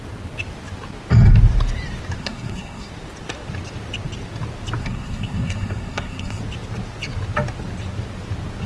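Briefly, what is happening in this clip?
Tennis balls struck by racquets during a singles rally.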